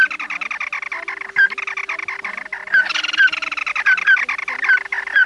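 Recorded crake calls used as a bird-trapping lure, among them ruddy-breasted crake (tí nỉ). A dense chorus of rapid chattering notes, with a few louder single notes standing out. Near the end a loud, evenly repeated call of about six notes a second starts up again.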